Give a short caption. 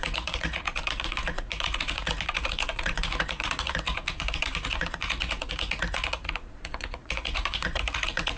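Fast continuous typing on a Krux Atax Pro mechanical keyboard fitted with Gateron Yellow Pro linear switches and lubed stabilizers: a dense run of keystroke clacks, with a few brief pauses.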